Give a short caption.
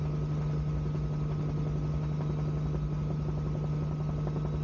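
Bell 47G2 helicopter in level flight, its 260 hp Lycoming piston engine and main rotor running steadily, heard close up from the open cockpit. A strong low hum holds constant, with no change in power.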